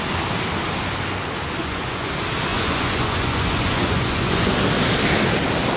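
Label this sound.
ocean waves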